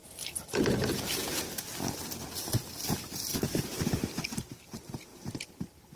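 A horse's hooves thudding on dry pasture ground as it breaks into a run after a laser dot. The hoofbeats start loudly about half a second in, then come as irregular thuds that fade as the horse moves away.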